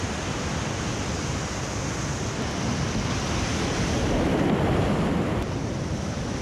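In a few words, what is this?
river rapids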